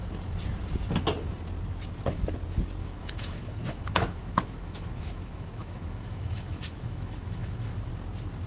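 A steady low hum with a few light clicks and knocks of metal being handled, the sharpest about four seconds in.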